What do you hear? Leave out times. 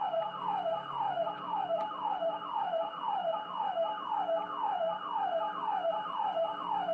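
Police siren sounding in rapid yelp mode: a quick falling tone repeating evenly without a break.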